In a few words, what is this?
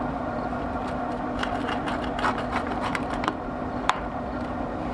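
machine hum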